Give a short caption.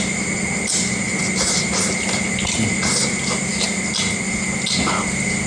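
Close-miked mouth sounds of a person eating spicy instant noodles.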